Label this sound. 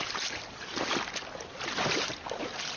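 footsteps in water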